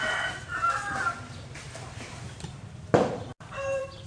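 A rooster crowing, a call of about a second and a half, then a sharp click about three seconds in and a shorter second call near the end.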